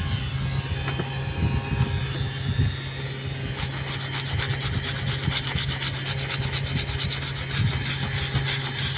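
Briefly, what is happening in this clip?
Homemade CNC router's spindle motor running steadily, its bit cutting into fibreboard with a rapid rasping.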